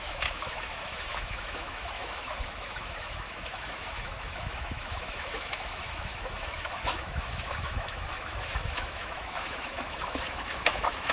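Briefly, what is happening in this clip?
Shallow rocky creek running over stones, a steady babble and trickle.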